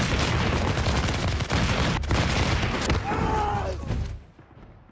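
Massed flintlock musket volleys from a film's battle soundtrack: a dense run of gunfire lasting about four seconds, then falling away suddenly. A man's voice shouts briefly near the end of the firing.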